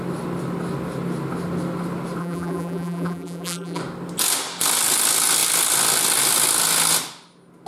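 Impact wrench run on the yoke nut of an NP231 transfer case's slip-yoke-eliminator output: a short blip, then a loud continuous run of about two and a half seconds that stops abruptly. A steady low hum is heard beforehand.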